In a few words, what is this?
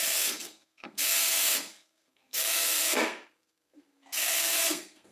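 drill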